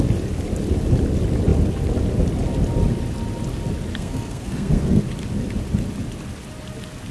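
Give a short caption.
Rolling thunder over steady rain.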